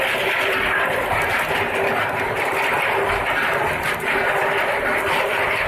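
Fried pillow crackers tumbling out of a rotating drum into a plastic tub, a dense continuous rattle of many small dry pieces, over a steady machine hum.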